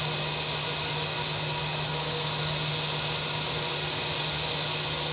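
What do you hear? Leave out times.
Steady jet airliner cabin noise: an even rushing hum from the engines and airflow, with a low drone and faint steady tones.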